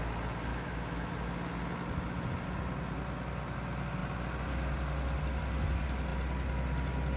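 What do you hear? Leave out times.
Caterpillar Challenger rubber-track tractor's diesel engine idling steadily.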